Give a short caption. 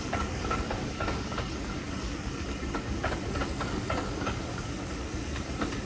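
Steam train.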